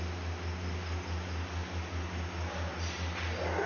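A steady low, engine-like rumble with a slight regular pulse; near the end, a brief voice-like sound.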